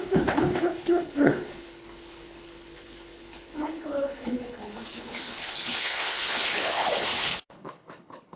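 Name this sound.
frying oil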